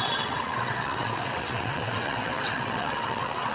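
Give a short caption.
Steady street background noise: a continuous low rumble of traffic, with a few faint clicks.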